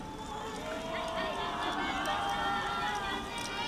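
Voices of several people calling out at once, some in long drawn-out calls, with a few sharp clicks near the end.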